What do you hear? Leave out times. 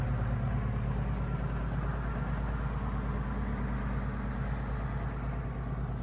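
John Deere 830 Diesel pro stock pulling tractor's diesel engine idling steadily and loudly.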